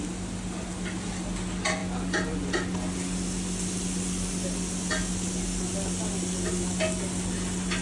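Buttered sandwiches sizzling on a hot grill, a steady hiss over a low hum. A few sharp knocks, three in quick succession about one and a half seconds in.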